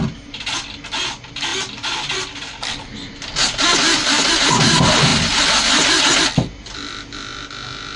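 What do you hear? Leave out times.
Model-airplane servos whirring in short, repeated bursts as the control surfaces are moved from a pistol-grip transmitter.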